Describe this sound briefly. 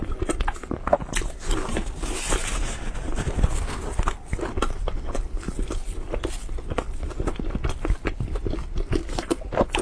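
Close-miked mouth sounds of someone biting and chewing a soft baked bun.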